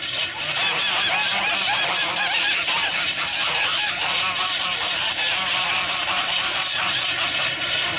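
A flock of white domestic geese honking repeatedly, many birds overlapping, over the regular chuffing of an approaching steam locomotive's exhaust that grows stronger toward the end.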